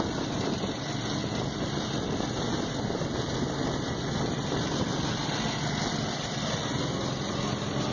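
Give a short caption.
Go-kart engines running steadily on the track, heard from on board a moving kart, with a dense rushing noise over them and the engine pitch wavering slightly.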